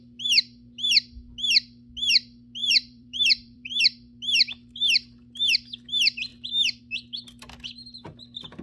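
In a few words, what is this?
chick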